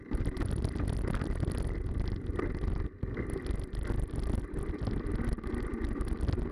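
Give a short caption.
Bicycle ride filmed from a handlebar camera.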